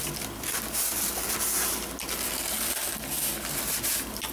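A person chewing a mouthful of fried chicken sandwich, with irregular crackly crunches that stop near the end.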